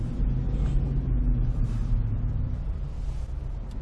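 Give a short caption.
Vehicle cabin rumble from an engine running and tyres rolling over an unplowed, snow-covered road.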